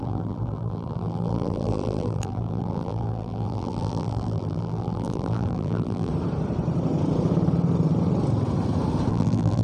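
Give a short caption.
Motorcycle engine running at low speed in slow, congested traffic, its note rising and falling repeatedly with the throttle, amid other traffic close by.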